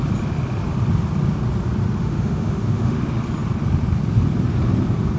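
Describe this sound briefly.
Steady low rumble of a vehicle engine and road traffic while creeping along in a traffic jam.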